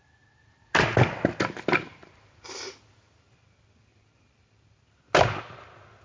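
A Fiskars X27 splitting axe strikes a red oak log with one sharp, loud blow near the end. About half a second in there is a quick run of wooden knocks and clatters.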